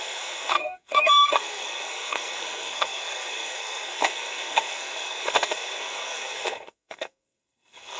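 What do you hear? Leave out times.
Portable FM radio hissing with static and scattered crackles while a homemade FM transmitter's trimmer capacitor is turned.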